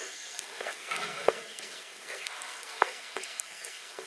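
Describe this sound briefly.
Beaten egg sizzling in a hot nonstick pan beside fried noodles while a wooden spatula stirs and scrambles it.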